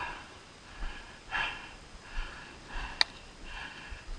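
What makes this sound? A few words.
breathing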